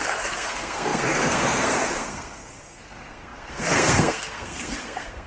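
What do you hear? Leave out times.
Small waves washing up on a sandy beach: surges of surf noise coming in three swells.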